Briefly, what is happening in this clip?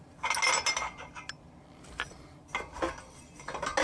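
Metal clanking and clinking as aluminium stove-pipe sections and flag-pole fittings are handled and lifted out of a metal roasting pan, part of a homemade tent stove being unpacked. Light handling clicks come first.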